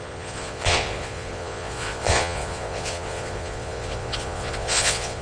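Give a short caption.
Hatchet splitting small pieces of firewood on a log chopping block.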